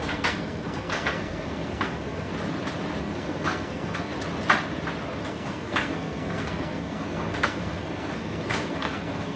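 Indesit IDC8T3 condenser tumble dryer running: a steady low rumble of the turning drum and motor, with irregular light clicks and knocks as the load tumbles.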